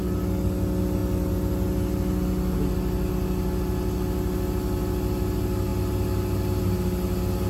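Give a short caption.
An engine running steadily, its hum stepping to a new pitch a couple of times.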